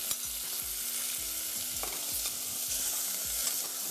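Ghee sizzling in a stainless steel saucepan as cashew-almond paste and tender coconut pulp are stirred together with a steel spoon, the paste roasting in the hot ghee. A steady frying hiss, with a few light taps and scrapes of the spoon against the pan.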